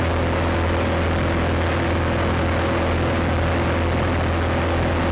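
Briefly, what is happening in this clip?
Rayco 20-inch wood chipper running loud and steady at full speed while a small pine tree is fed through it, the engine holding its speed under the load.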